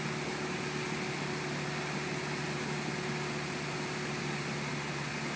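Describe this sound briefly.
Light aircraft's engine and propeller running steadily in flight, heard inside the cabin as a loud, even drone with a strong low hum.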